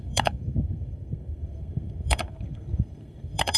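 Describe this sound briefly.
Fish and hands knocking against a metal pot as fish are taken from a gill net and dropped in: two short sharp clicks.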